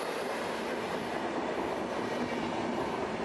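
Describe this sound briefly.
SBB double-deck intercity train pulling out of the station.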